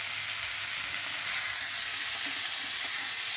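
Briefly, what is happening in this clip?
Vegetables sizzling steadily in oil in a nonstick frying pan.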